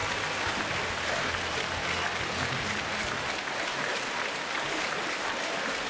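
Large arena crowd applauding, a steady dense clapping of many hands.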